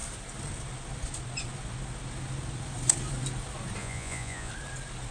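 Small plastic clicks of hands handling an inkjet printer's printhead and carriage, with one sharp click about two and a half seconds in, over a low steady hum. A faint chirp comes near the end.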